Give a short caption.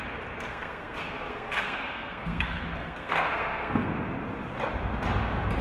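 Hockey play: a string of sharp clacks and knocks from sticks and puck, with a few short noisy bursts over steady rink noise.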